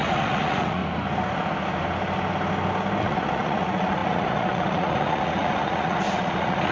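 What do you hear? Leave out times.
A Pierce fire engine pulling out on a code 3 run, its engine running under the siren.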